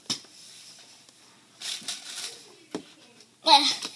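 A few soft clicks and a brief hiss about two seconds in, then a child's short, loud vocal outburst near the end.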